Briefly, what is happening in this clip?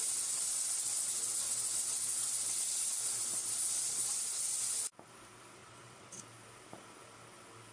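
Cooking in a metal pot.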